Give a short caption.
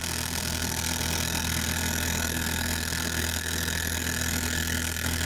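Fuel injector test bench running a flow test on Bosch 0280158116 injectors: a loud, steady buzz and hiss of the pump and injectors spraying test fluid into the graduated cylinders.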